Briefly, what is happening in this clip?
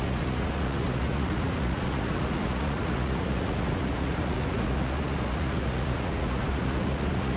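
Microlight aircraft in flight: a loud, steady rush of wind and engine noise that does not change.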